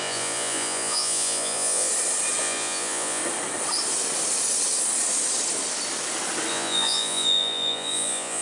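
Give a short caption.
Double-deck GO Transit passenger coaches rolling past as the train slows, with a steady rumble and hiss and many short high-pitched wheel and brake squeals.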